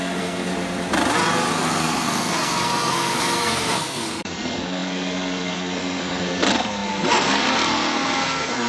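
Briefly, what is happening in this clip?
Formula 1 turbocharged V6 hybrid engines running in the pit lane: a steady drone at low revs, broken several times by revs rising and falling.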